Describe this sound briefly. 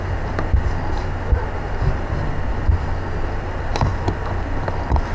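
Computer mouse clicking over a faint steady hiss: about a dozen single clicks at irregular intervals.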